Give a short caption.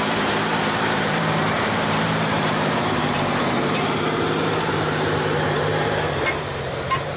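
Large John Deere tractor engines running steadily as they pull loaded two-trailer beet trains, with a thin high whistle over the engine note.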